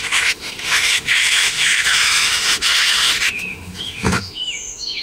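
Abrasive pad scouring the inside of a copper pipe tee fitting in quick back-and-forth strokes, cleaning it to bare metal for soldering. The scrubbing stops about three and a half seconds in, and faint bird chirps and a single knock follow.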